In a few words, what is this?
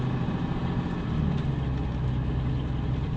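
bus engine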